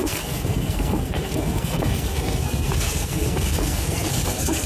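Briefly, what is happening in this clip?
Road noise inside a car driving on a wet highway: a steady low rumble of tyres and engine, with raindrops ticking irregularly against the windshield.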